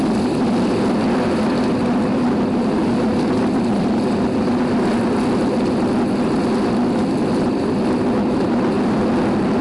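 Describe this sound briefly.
Heavy rain falling hard and without let-up, a loud, dense, even wash of noise that is heaviest in the low end.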